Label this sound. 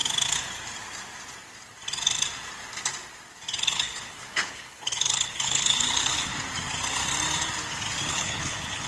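tractor engine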